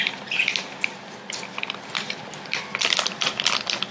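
A sheet of scrap paper being handled and folded, rustling and crinkling with many short crisp crackles and clicks as it is folded in half and the fold is pressed.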